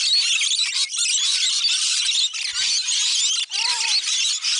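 A large flock of rainbow lorikeets screeching and chattering together, a dense, continuous shrill noise that never lets up.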